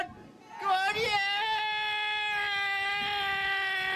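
A man's celebratory shout cheering a try: a short yell cut off just after the start, then after a brief pause one long, loud, held cry of about three and a half seconds at a steady pitch.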